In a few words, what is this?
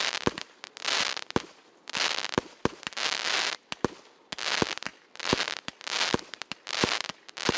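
fireworks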